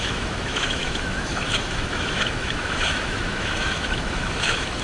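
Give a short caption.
Shallow sea water splashing and sloshing around someone wading out from the shore.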